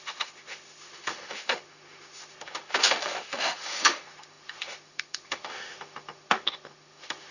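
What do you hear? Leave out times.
Scattered clicks and clattering knocks of a screwdriver and hands against the hard plastic cooling-fan shroud and radiator support as the fan assembly is worked loose and lifted.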